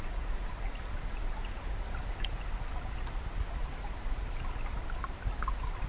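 Flowing river water heard from underwater: a steady, muffled low rumble with scattered small clicks and ticks, more of them near the end.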